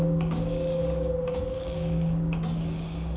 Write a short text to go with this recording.
glockenmechanik aufgenommen im glockenturm, mittags, soundmap nrw: social ambiences/ listen to the people - in & outdoor nearfield recording